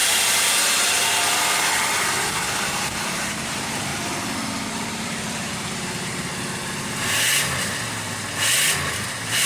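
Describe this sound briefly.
The Cutlass's Oldsmobile Rocket 350 V8 running steadily at idle.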